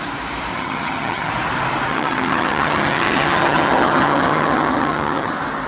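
A car passing on the street: its road noise swells to a peak about three and a half seconds in, then fades away.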